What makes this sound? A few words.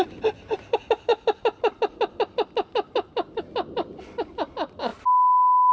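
gas stove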